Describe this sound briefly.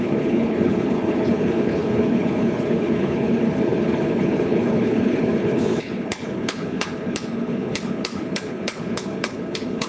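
Hand hammer striking a red-hot steel sword blade on an anvil in two runs of quick blows.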